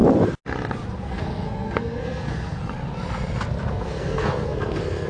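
Steady distant hum of car and motorcycle traffic, after a brief dropout about half a second in.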